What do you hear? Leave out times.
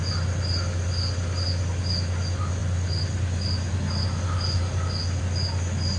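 Crickets chirping.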